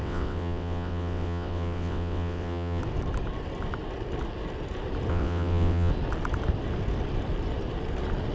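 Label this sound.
e-bike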